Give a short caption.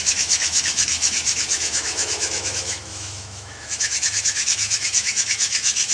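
Hand-drill friction fire: a red osier spindle spun back and forth between the palms, grinding into a cedar hearth board with a fast rubbing rasp.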